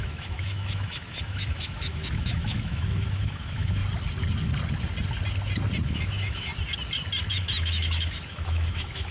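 Frogs calling: rapid trains of high-pitched pulses, busiest about two-thirds of the way through, over a low steady rumble.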